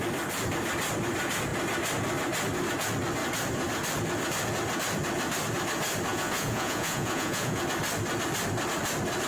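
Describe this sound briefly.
An ensemble of drummers beating large barrel drums and round frame drums with sticks, a loud, dense, fast rhythm that never lets up.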